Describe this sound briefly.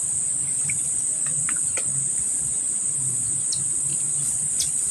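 Insect chorus: a continuous high-pitched trill that does not let up, with a few faint ticks now and then.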